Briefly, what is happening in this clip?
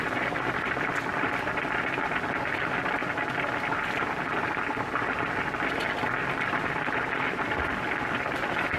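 Steady crackling, bubbling sizzle of a pot cooking on the stove.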